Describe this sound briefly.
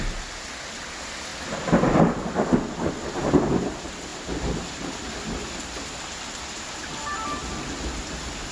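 Heavy rain falling steadily during a thunderstorm.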